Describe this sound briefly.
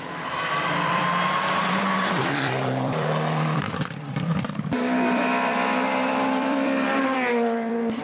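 Rally car engines at full throttle on a tarmac stage, among them a Suzuki Swift S1600. They rev high, climb in pitch through each gear and drop at every upshift, with stretches of lower revving between runs.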